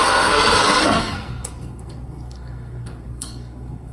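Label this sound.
engine starter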